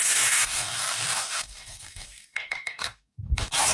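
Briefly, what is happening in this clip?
Close-miked food-preparation sounds in quick succession: fast runs of knocks and taps, scraping and rubbing, and short hissing stretches.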